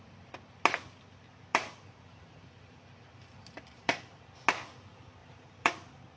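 Small hammer tapping the metal header tabs of a Proton Saga radiator to clamp the plastic end tank back onto the core, a light hammer used so the tank is not damaged. About six sharp metallic strikes at uneven intervals, with a couple of lighter taps among them.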